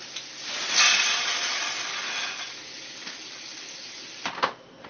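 Food sizzling in a hot pan on the stove, loudest about a second in and then dying down. A couple of sharp clatters of kitchenware come near the end.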